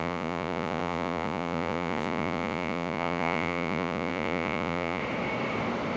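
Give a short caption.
Running noise inside a Hokuriku Shinkansen carriage at speed: a steady rumble and rush with a faint high whine held on one note.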